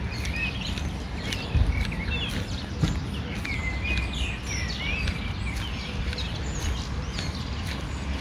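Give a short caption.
Small birds chirping and calling in the trees over a steady low outdoor rumble, with a few sudden knocks.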